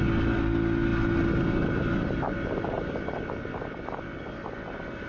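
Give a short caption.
Outboard motor of a small fishing boat running steadily at trolling speed, with a steady low engine note.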